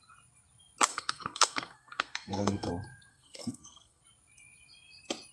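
Scissors cutting a thin clear plastic cup: a few sharp separate snips and cracks of the plastic, the loudest about a second in and again soon after, with fainter clicks later.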